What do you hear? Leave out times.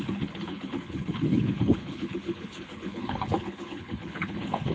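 Small fishing boat's engine running at idle, a steady low rumble, with a few brief knocks.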